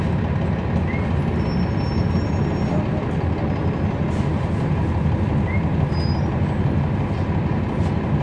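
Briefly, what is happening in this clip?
Cummins ISL9 diesel engine of a 2011 NABI 40-foot transit bus running steadily, heard from inside the passenger cabin as a low, even drone. A few faint short squeaks sound over it.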